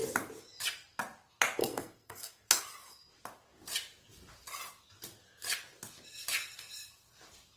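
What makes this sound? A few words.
spoon and pan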